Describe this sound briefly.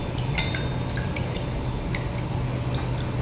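Sparse, high tinkling chime pings, each ringing out briefly.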